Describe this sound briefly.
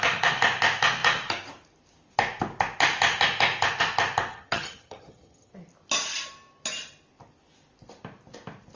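Kitchen knife chopping raw salmon into tartare on a wooden cutting board.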